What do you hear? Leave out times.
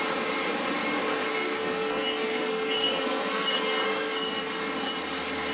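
A veneer core builder and the plywood-mill machinery around it running with a steady mechanical drone and a constant hum. Late on, a deeper hum joins in and a few light clicks are heard.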